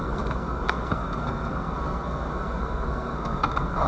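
Steady low hum of a ship's machinery on deck, with a few faint clicks.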